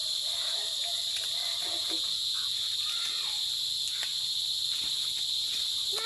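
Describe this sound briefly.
Steady, high-pitched chorus of calling insects, an unbroken buzz that holds at one pitch and level throughout.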